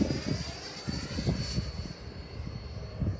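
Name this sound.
RC jet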